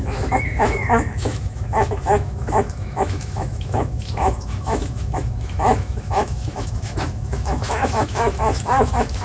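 Four-day-old Labrador puppies squeaking and grunting over and over as they jostle for their mother's teats while nursing.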